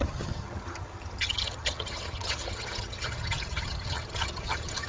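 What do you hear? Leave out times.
Coolant pouring from a plastic jug into a car radiator's filler neck, a steady trickling and gurgling stream, with a few low rumbles now and then.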